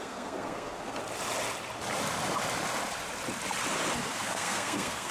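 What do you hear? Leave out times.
Small waves washing onto a sandy beach, the surf rising and falling.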